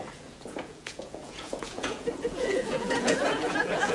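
Indistinct murmured voices that grow louder in the second half, with a few light knocks in the first second or so.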